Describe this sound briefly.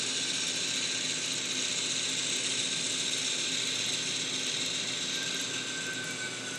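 N-scale model diesel locomotives running past, a steady whir of their electric motors and wheels rolling on the track.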